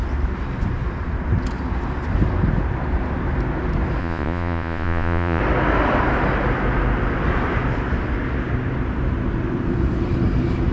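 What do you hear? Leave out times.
Road traffic on the concrete bridge overhead, a low rumble that swells and fades as vehicles pass.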